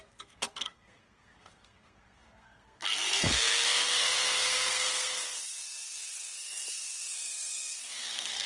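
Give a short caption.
A few light clicks.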